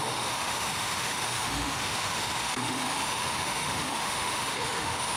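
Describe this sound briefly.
Shredded cabbage, carrot and white beans sizzling in a frying pan while a wooden spatula stirs them, knocking lightly against the pan a few times.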